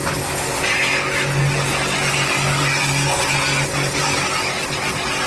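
Electric pressure washer pump running with a steady hum that swells and dips, under the hiss of its water jet spraying a car's wheel and tyre.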